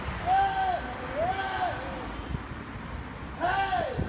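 A man yelling three long, wordless shouts, each arching up and then down in pitch, the last one near the end.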